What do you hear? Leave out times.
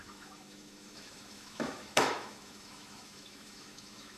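Steady low hum with a light trickle of water, typical of an aquarium sump filter's pump running.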